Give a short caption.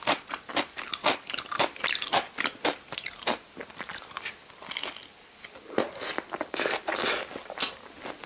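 A person chewing and biting into pizza close to the microphone.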